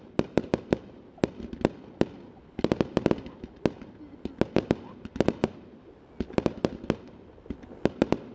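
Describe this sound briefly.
Fireworks display.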